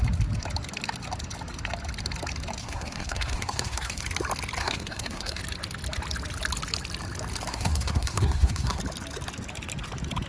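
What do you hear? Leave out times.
Rain falling and dripping, a steady wash dotted with many small ticks of drops.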